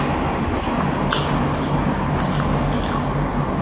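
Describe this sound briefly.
Close-miked chewing of noodle soup, soft wet squishing with a few short sharp mouth clicks, picked up on a lapel microphone over a steady low hum.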